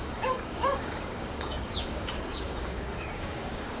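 Steady low town rumble, with two short dog barks in the first second and a few quick, falling bird chirps around the middle.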